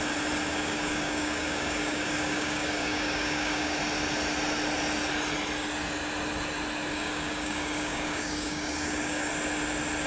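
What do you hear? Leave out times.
Hot air rework gun blowing steadily onto a laptop motherboard, a constant rushing hiss with a steady hum under it, as solder is reflowed to refit inductor coils.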